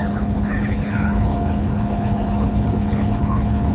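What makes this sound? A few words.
engine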